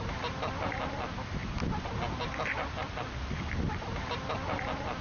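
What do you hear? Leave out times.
Domestic hen clucking in short, repeated calls, with sharp clicks from pecking at the ground.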